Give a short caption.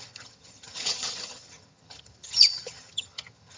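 Baby macaque crying.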